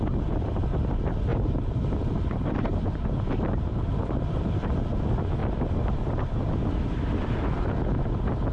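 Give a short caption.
Wind rushing steadily over the microphone of a camera on a road bike moving at about 25 mph.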